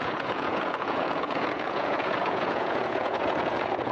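Plastic toy dump trucks rolling over dirt and gravel, their wheels and bodies making a steady, dense crunching rattle.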